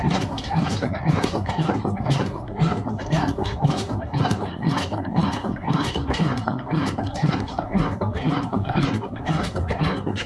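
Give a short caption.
Ruston Hornsby stationary diesel engine running steadily, its slow, even exhaust beat thudding out of a tall exhaust pipe.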